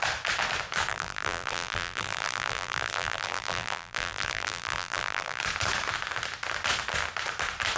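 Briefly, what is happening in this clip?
Irish percussive dance by five dancers in hard-soled shoes stepping in unison, unaccompanied: rapid, dense heel and toe taps on the floor, with a few brief breaks between phrases.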